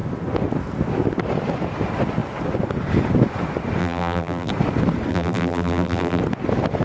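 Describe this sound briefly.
Wind buffeting the microphone in gusts, a steady low rumbling noise that rises and falls.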